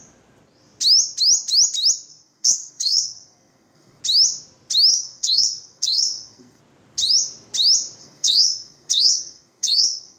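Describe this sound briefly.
Male sunbird calling.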